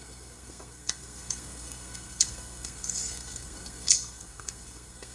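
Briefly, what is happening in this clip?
Metal spoon clinking and scraping against a ceramic plate while scooping rice cakes in thick sauce, in scattered sharp clicks.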